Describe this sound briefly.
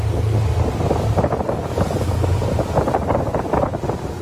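Small boat's engine running with a steady low hum, with wind buffeting the microphone and water rushing past the hull.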